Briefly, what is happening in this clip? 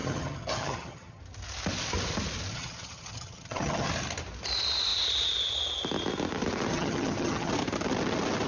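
Firecrackers and fireworks going off in a dense, fast crackling barrage of bangs.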